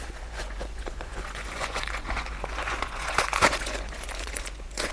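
Clear plastic bag of cables crinkling and rustling as it is handled, with small clicks; the crinkling is loudest a little after three seconds in.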